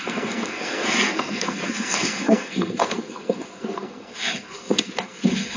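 Long, thin wooden rolling pin working a thin sheet of dough on a floured wooden board. Soft rubbing strokes are broken by a few sharp wooden knocks, the loudest about halfway through and twice near the end.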